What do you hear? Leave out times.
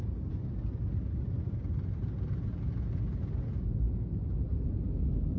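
Inside the cabin of an Airbus A320 taking off.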